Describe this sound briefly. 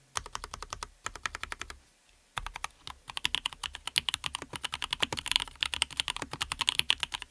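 Dreadnought custom mechanical keyboard being typed on steadily: a fast, continuous stream of keystrokes from lubed Everglide Aqua King linear switches with filmed housings, broken by a few short pauses.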